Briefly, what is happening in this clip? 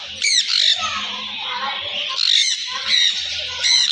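A flock of caged sun conures calling continuously: many short, high-pitched calls overlapping in a dense chorus.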